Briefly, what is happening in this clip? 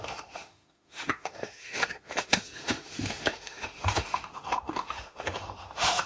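Cardboard boxes being opened and handled, and plastic-bodied LS Metasol magnetic contactors taken out and set down on a tabletop: irregular rustles, clicks and knocks.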